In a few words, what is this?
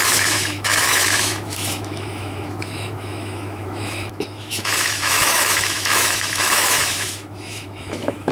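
jigsaw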